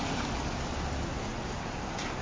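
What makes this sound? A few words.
vehicle engine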